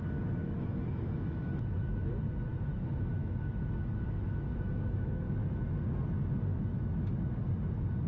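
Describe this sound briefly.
Steady drone of an airliner's engines and rushing air heard inside the passenger cabin on descent toward landing: a loud low rumble with a thin, steady whine above it.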